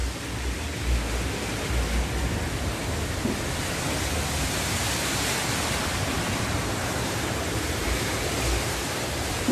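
Steady rushing of muddy floodwater flowing across a yard and floor, with occasional low rumbles.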